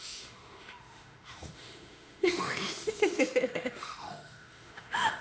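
A person laughing and giggling in breathy bursts, starting about halfway through and coming again briefly near the end.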